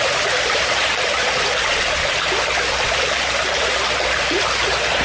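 Creek water running and trickling, a steady even rush.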